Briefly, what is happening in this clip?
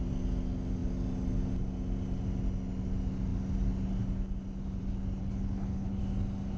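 Fiat Ducato motorhome engine heard from inside the cab, driven hard at speed with a steady drone.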